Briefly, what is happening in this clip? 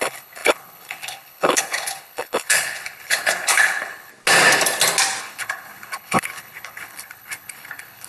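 Irregular clicks, taps and metal scrapes of a screwdriver working on an old fan heater's wiring: spade connectors being pried off their terminals and a screw worked in a ceramic terminal block. The sounds come in short clusters with brief silences between them.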